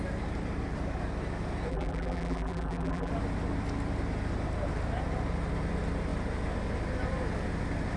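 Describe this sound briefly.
Heavy vehicle engine running steadily with a constant low drone, with people's voices in the background.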